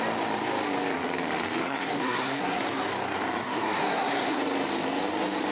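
Demolition derby cars' engines revving, their pitch rising and falling unevenly, over a steady noise.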